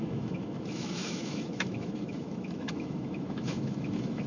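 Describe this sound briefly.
Car interior noise while driving: a steady low road and engine rumble.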